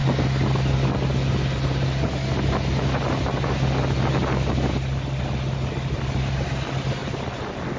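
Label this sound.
boat engine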